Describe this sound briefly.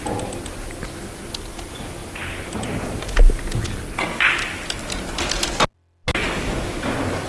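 Sharp clicks of a cue tip on the ball and of carom billiard balls striking each other during a three-cushion shot.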